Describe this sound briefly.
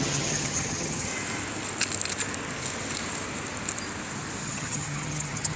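Steady hum of city street traffic, with a few brief rustles and knocks from the phone being carried while walking.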